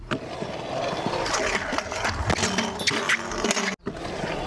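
Stunt scooter wheels rolling on concrete, a continuous rough rumble with scattered sharp clicks and knocks from the deck and wheels. The sound drops out briefly twice.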